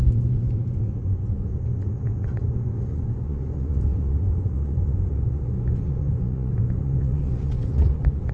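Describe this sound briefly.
Car engine and road noise heard inside the cabin of a moving car.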